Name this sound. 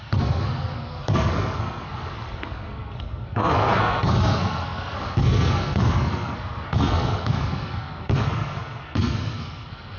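basketball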